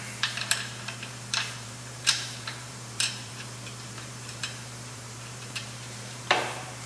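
Irregular light metallic clicks of small bolts and washers being handled and started by hand into a transplanter's gearbox mounting, with a heavier clink near the end. A steady low hum runs underneath.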